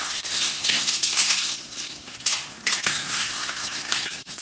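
Eggshells being cracked and crunched by hand: irregular light crackling.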